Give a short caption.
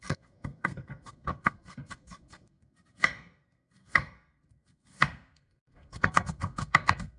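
Chef's knife slicing vegetables on a wooden cutting board: repeated sharp knife strikes against the board. After a few sparse, isolated strikes.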